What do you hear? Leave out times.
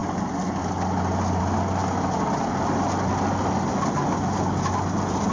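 Kubota DC 70 Plus combine harvester's diesel engine running steadily under load as the machine harvests rice in a flooded paddy.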